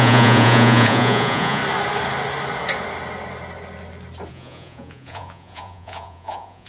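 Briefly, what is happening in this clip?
Drill press motor running steadily with a low hum while a twist drill bores holes in a 6061 aluminum plate.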